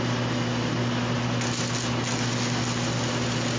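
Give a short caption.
Shop ventilation fan running with a steady hum.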